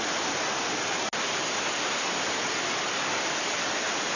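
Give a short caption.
Steady rush of a shallow river's current flowing past.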